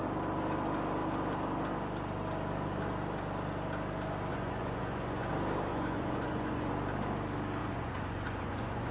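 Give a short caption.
Charcoal briquette extruder and conveyor machinery running steadily, a continuous motor hum with several held tones.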